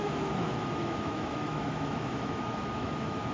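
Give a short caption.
Electric trains in a station: the hum and rumble of a train's traction motors as it runs in and slows.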